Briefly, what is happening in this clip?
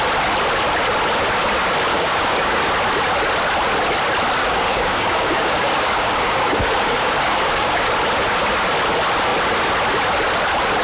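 Loud, steady rush of pouring water, as from a spa spilling over its edge into a pool, continuous and unchanging.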